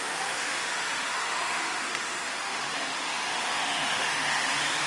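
Road traffic in a town street: a steady wash of passing-car noise, with a vehicle's engine hum coming up in the second half.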